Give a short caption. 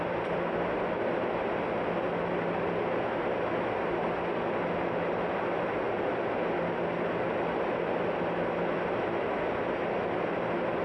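Steady hum and rushing noise of a Puyuma tilting train (TEMU2000) standing at the platform, with a low steady drone throughout.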